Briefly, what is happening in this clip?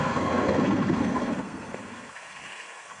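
Ride-on miniature live steam locomotive running, heard from the footplate.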